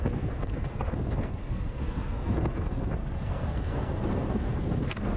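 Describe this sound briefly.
Wind buffeting the rider's action-camera microphone on a downhill mountain bike, with the tyres and bike rumbling and rattling steadily over a dry dirt track.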